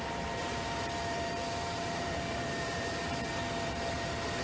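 Helicopter in flight heard from inside its cabin with the side door open: a steady rush of engine, rotor and wind noise, with a few steady whining tones running through it.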